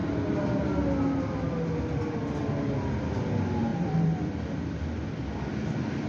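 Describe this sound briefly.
Cabin noise of a CAIO E-Millennium battery-electric city bus on the move, with the whine of its Eletra electric traction motor.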